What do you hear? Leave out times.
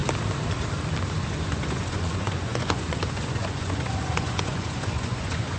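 Steady rain falling, with scattered sharp drop ticks over an even hiss and a steady low rumble underneath.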